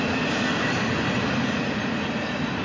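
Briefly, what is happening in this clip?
Double-stack intermodal container well cars of a freight train rolling past: a steady, loud rumble and clatter of steel wheels on rail.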